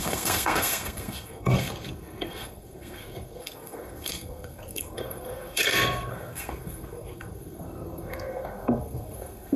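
Kitchen clatter of glass jars and a metal jar hook against a cast-iron pot: a rustle at the start, a sharp knock about one and a half seconds in, a loud ringing metallic clang about five and a half seconds in as the jars are lifted out of the pot of water, and lighter knocks near the end as the jars are set down on a wooden board.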